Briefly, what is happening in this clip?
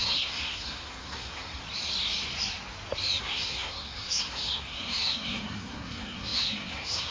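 Birds chirping and calling.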